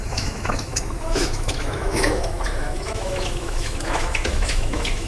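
Soft wet squishing and many small clicks of bare hands mixing rice with dal and curry on steel plates.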